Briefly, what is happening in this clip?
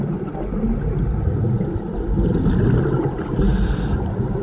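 Underwater sound through a camera housing: a scuba diver's regulator, with a steady low bubbling rumble of exhaust bubbles and a few brief hisses of breaths drawn through the regulator.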